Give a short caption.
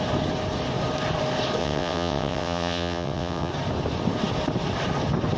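Passenger train running at speed, heard from on board: a steady rush of wind and wheels on the rails, with the drone of the leading EMD WDP-4D diesel locomotive.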